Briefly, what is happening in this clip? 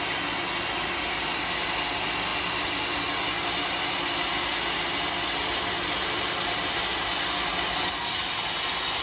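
Large log band sawmill running steadily, a constant machine hum and whine with the blade circulating.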